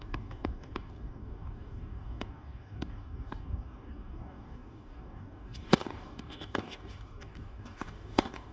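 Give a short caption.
A tennis rally.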